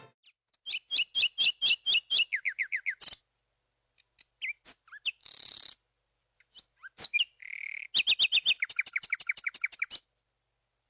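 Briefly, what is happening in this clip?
Common nightingale singing.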